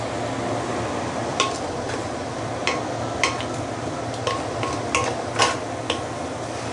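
Chicken pieces in soy sauce, oyster sauce and Shaoxing wine sizzling steadily in a stainless steel wok on a freshly relit hob. From about a second in, a wooden spatula stirring them knocks and scrapes against the metal pan in a string of sharp clicks.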